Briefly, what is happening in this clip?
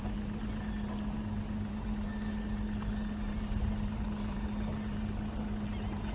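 Evinrude E-TEC outboard motor running steadily with a constant low hum.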